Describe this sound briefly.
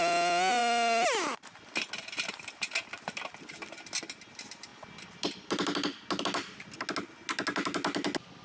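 Hammering and knocking on wooden framing: rapid runs of thuds, as boards and rafters are nailed by hand with a hammer.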